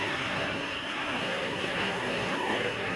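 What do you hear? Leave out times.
Hand-held gas torches burning with a steady, loud rushing hiss, their flames played on a large piece of hot glass.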